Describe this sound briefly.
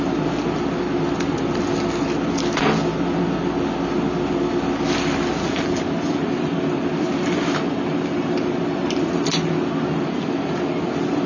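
A plastic courier mailer is handled on a wooden table and slit open with a small box cutter.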